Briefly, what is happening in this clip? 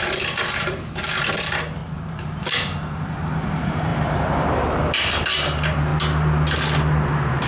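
Wrench and bolts clinking and clanking against the steel bracket and frame of a Kuhn mower as the bracket is bolted on, in many short metallic clicks.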